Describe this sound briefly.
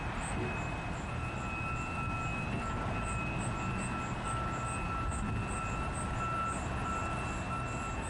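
Loaded coal train rolling past, a steady rumble of freight cars on the rails.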